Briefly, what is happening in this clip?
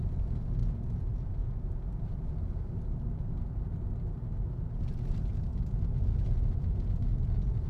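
Car driving: a steady low rumble of engine and road noise.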